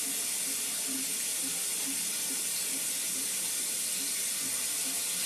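Shower water running in a steady hiss, with a faint low pulse repeating about twice a second.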